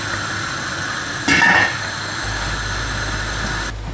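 Octopus and potatoes boiling in a stainless steel pot on a gas hob: a steady bubbling hiss. About a second in there is one short, louder metallic clank.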